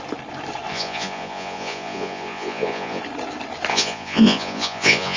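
A Siberian husky licking a carob dog Easter egg held in a hand: soft, wet licking and lapping ticks, with two short louder sounds near the end.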